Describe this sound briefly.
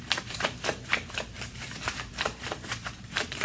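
A tarot deck being shuffled by hand.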